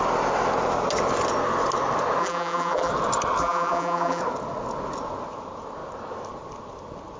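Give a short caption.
A passing road vehicle.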